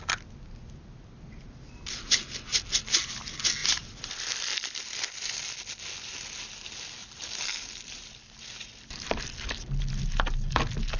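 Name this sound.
seaweed crumbling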